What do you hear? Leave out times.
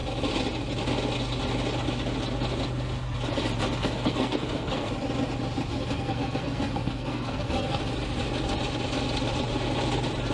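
Scag Tiger Cat zero-turn mower's engine running steadily, with small swells in level, while it pushes dirt and gravel with a front-mounted blade.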